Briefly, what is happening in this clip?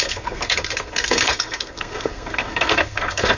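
Hand-cranked Cuttlebug die-cutting machine being turned, its rollers pressing a plate sandwich with a die and a thin piece of aluminum soda can through.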